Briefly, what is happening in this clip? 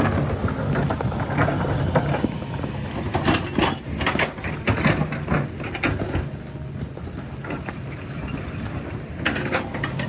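Kobelco excavator's diesel engine running steadily under load, with repeated clanks, knocks and scrapes of the steel bucket working against rock.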